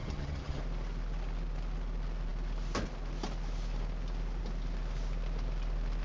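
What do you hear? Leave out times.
Rain falling on the Jeep, heard from inside the cabin as an even hiss, over a steady low hum. A few sharp clicks stand out.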